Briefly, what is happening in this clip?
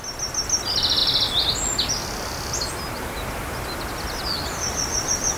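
A songbird singing rapid high trills in two bouts, over a steady background hiss of outdoor ambience.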